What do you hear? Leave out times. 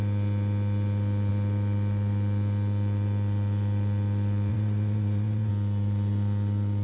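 Steady cabin drone of a Fokker 50's turboprop engines and six-bladed propellers in the climb, a deep even hum with strong low tones.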